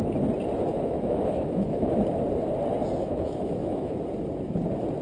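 Wind buffeting the camera microphone: a steady low rumble.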